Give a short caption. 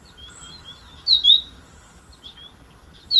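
American goldfinch calling.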